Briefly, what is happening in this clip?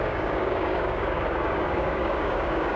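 Military aircraft flying past.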